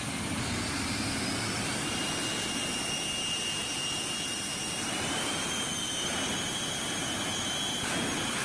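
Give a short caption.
Shockwave jet semi truck's three Pratt & Whitney J34 jet engines running under a heavy roar.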